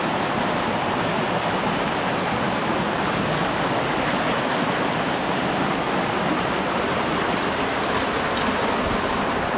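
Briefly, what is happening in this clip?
Shallow mountain creek rushing over rocks and small cascades.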